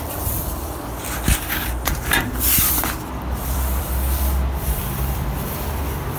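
Canvas awning fabric rustling and swishing as it is swung closed and folded away by hand, with a few sharp knocks in the first half and a steady low rumble in the second half.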